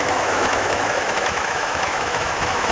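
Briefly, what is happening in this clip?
Model train running on garden railway track.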